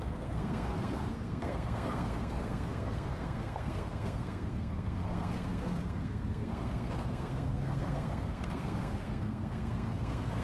Aix-les-Bains, France - the lake
17 June, 19:15